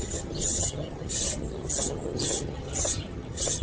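Two Tower Pro SG90 9-gram micro servos whirring in short bursts, about two a second, as their horns swing back and forth together. Both servos are following one aileron stick through a transmitter master/slave mix, with no Y connector.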